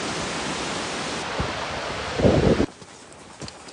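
A mountain river rushing over rocks: a steady, even hiss of water, with a brief low rumble of wind on the microphone about two and a half seconds in. About three seconds in the water sound cuts off abruptly, leaving quieter outdoor sound with a few faint footsteps on a dirt path.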